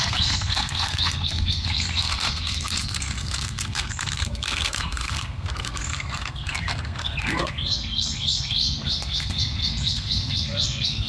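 A songbird singing a fast series of short rising chirps, about four or five a second, once at the start and again from about seven and a half seconds in, with faint clicks in between.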